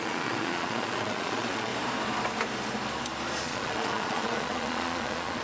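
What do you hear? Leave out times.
Mercedes-Benz Unimog U4000's four-cylinder turbodiesel running steadily under load, heard from inside the cab as the truck climbs a 100% off-road gradient.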